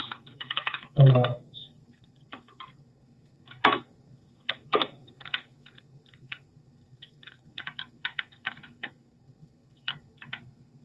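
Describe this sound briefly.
Typing on a computer keyboard: irregular bursts of keystroke clicks.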